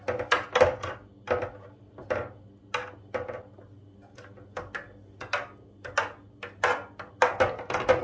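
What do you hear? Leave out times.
Three sharp knocks.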